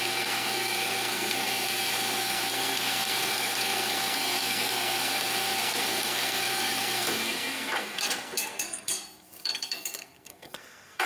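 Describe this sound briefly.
Metal lathe running as a 3/8-inch twist drill cuts through the spinning workpiece: a steady motor hum with a hiss and scrape of cutting.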